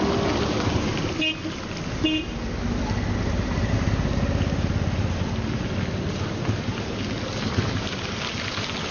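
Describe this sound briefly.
Traffic crawling along a wet, potholed road: engines and tyres in the puddles under a steady hiss.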